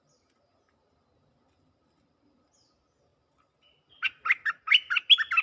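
A bulbul singing one quick phrase of about seven short notes, which starts about four seconds in after a quiet stretch.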